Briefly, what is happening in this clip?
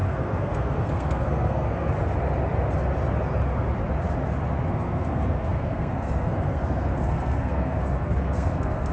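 Steady rumble of a Boeing 737-8 airliner cabin in flight, from engine and airflow noise, with a few faint clicks.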